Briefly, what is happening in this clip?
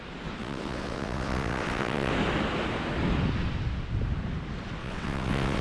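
Ocean surf breaking and washing up the beach in slow swells, with wind buffeting the microphone.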